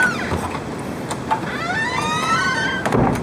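Door hinge creaking in squeaky, rising glides as a door swings open, followed a little after three seconds by a single loud thud.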